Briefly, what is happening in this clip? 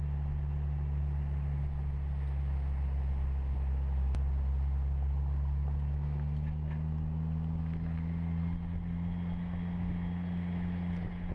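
Engine of an open-sided four-wheel-drive vehicle running steadily on the road, its pitch rising a little.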